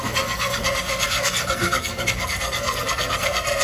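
A whisk scraping around a saucepan in quick, even strokes, beating milk into a butter-and-flour roux to make a white sauce.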